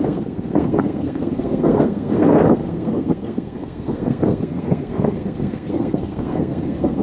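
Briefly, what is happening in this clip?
Indistinct voices of people talking, with wind on the microphone.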